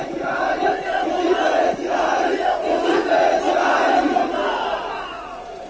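A large rally crowd's many voices calling out together in response to the speaker, fading away near the end.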